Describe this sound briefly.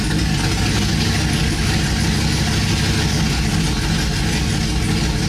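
Cammed 5.3-litre V8 of a Chevy Silverado running loud through freshly fitted long-tube headers with no exhaust pipe behind them.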